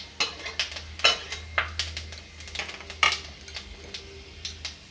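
Whole spices (black peppercorns, green cardamom, cumin seeds) crackling in hot oil in an aluminium kadhai, with irregular sharp pops over a light sizzle: the tempering (tadka) splutters as the seeds hit the hot oil.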